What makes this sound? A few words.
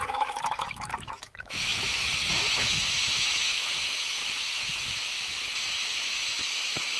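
camping stove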